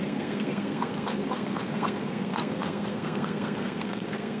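Dwarf Hotot rabbit chewing raw vegetables: faint, irregular crisp clicks of crunching and nibbling, with one sharper crunch about halfway through.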